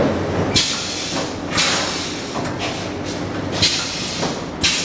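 Automatic shrink-wrap sealing machine running on a packing line, with four sharp air hisses in two pairs, each pair about a second apart, as its pneumatic sealing jaw cycles.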